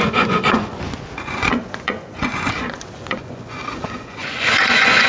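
Rubbing and scraping against wood in two stretches, a short one at the start and a louder one about four and a half seconds in.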